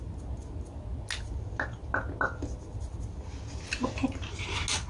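Hands handling gift items: a few faint, separate clicks and taps, then a rustling of handled packaging from about four seconds in, with a sharper click near the end.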